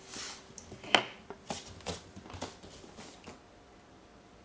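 Footsteps on a laminate floor, a handful of soft steps that stop about three and a half seconds in, with one sharp tap about a second in.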